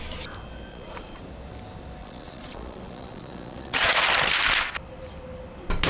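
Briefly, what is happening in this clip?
Light knife work on raw flank steak on a cutting board.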